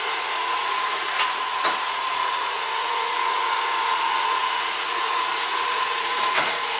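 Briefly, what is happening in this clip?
An older-model iRobot Roomba robot vacuum running, with a steady motor whine.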